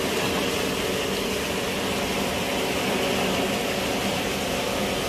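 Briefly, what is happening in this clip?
Steady machine hum: a low drone holding a few fixed tones over a constant noise, unchanging throughout.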